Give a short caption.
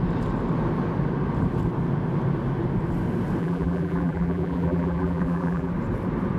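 Steady road and engine noise of a moving car, heard from inside the cabin.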